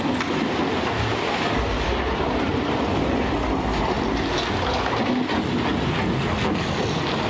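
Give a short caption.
Big Thunder Mountain Railroad mine-train roller coaster running along its track, heard from a seat in the moving train: a loud, steady noise of wheels on rails.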